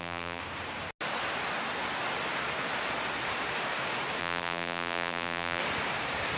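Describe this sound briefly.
Steady hiss of rain falling.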